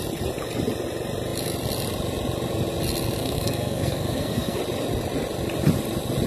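A boat's engine running steadily, a low even drone, with faint scattered clicks over it.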